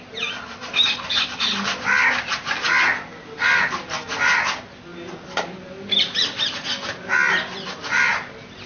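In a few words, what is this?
foot scrubbing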